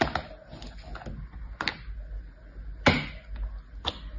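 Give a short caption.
Plastic sand moulds and toys being handled in a plastic tub of kinetic sand: irregular clicks and knocks as they are lifted out, set down and tapped against the tub and each other, with a few longer scrapes.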